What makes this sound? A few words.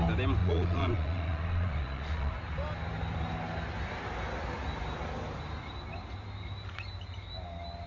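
engine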